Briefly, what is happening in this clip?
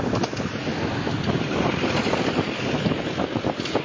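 Road noise from a car driving along a city street, with wind buffeting the phone's microphone in a steady, crackly rush.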